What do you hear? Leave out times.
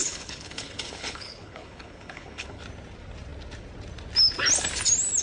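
Young macaques squealing during rough play.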